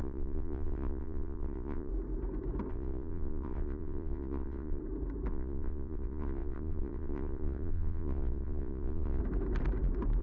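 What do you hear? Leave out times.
Bicycle riding along a park path, heard through a bike-mounted camera: a loud, steady rumble of vibration and wind on the microphone, with frequent small clicks and knocks from the bike and mount going over the path.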